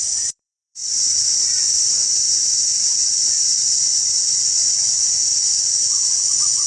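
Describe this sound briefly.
A steady, high-pitched chorus of insects.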